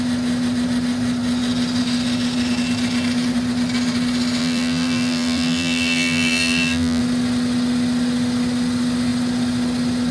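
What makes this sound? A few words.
band saw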